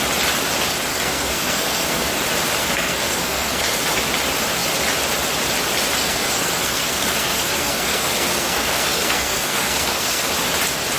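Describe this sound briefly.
Steady rain falling, with a stream of runoff pouring off a roof edge and splashing on the ground below.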